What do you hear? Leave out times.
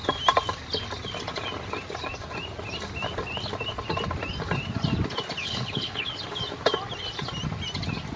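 A group of ducklings peeping continuously in many short, high chirps, with their bills tapping and dabbling against a stainless steel bowl as they eat feed and drink water.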